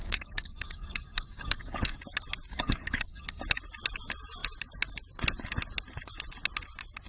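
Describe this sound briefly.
Wind buffeting the microphone while a snow scooter rides down a bumpy snowy slope, with many irregular knocks and rattles from its frame and runners over the snow.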